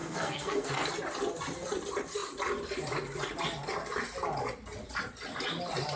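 Milk squirting into a metal pail as a cow is milked by hand from both sides at once, a rapid, uneven run of squirts.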